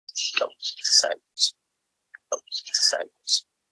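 Soft whispering in a few short breathy phrases, with no voiced words.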